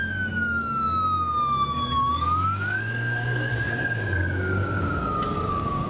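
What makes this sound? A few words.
police siren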